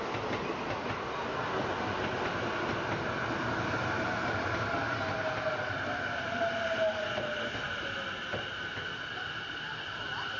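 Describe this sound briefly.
Sotetsu 11000 series electric train running in alongside the platform, its wheels clacking over the rails and growing louder as it passes close.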